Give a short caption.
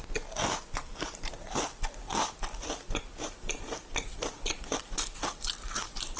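Close-miked crunching bites and chewing of large hard, dotted bear-shaped biscuits: a steady run of short crunches throughout.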